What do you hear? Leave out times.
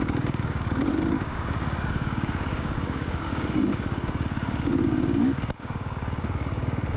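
Trail motorcycle engine running loud and steady, with the revs rising and falling as it rides a muddy off-road trail.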